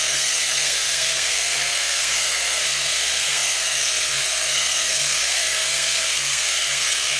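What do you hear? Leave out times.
Steady, loud machine noise: a motor running with a hiss and a faint wavering whine over a low hum.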